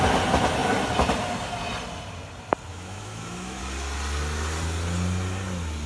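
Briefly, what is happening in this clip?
Kintetsu Minami-Osaka Line electric train passing over a level crossing.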